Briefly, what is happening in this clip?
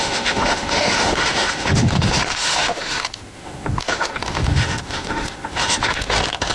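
Close handling noise on rocky ground: irregular scraping, clicking and crunching of stones and dirt right at the microphone as the camera is propped up with a rock.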